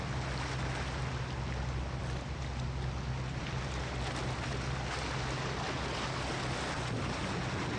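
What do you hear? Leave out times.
Steady low drone of a ship's engine, with wind and water noise rushing over it.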